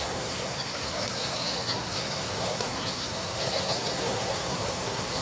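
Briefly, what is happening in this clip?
River water running over a shallow gravel riffle, a steady rush, with short high chirps now and then.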